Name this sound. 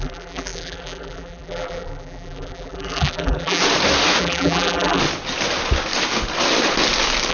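plastic bag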